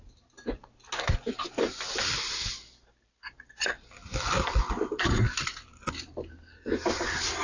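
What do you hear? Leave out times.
Handling noises on a work bench.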